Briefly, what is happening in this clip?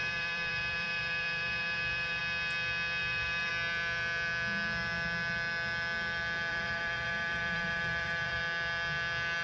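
Small handheld nebulizer running steadily, giving a continuous electric hum and whine as it puts out mist.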